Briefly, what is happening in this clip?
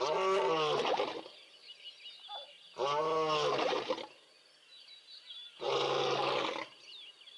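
Male lion roaring in a long bout.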